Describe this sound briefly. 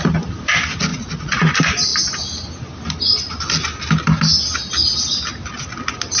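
Small irregular clicks, taps and scratches of stiff printed paper parts being handled, pressed together and glued with a needle-tip plastic glue bottle.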